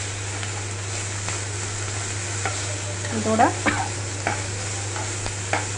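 Green capsicum, onion and garlic sizzling in hot oil in a non-stick pan while being stir-fried with a perforated spatula. The spatula knocks and scrapes against the pan every second or so over a steady sizzle.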